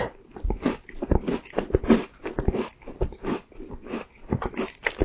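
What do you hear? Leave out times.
Biting and chewing a choux cream tart: the crisp pastry shell crunching, with a few louder crunching bites among continuous chewing.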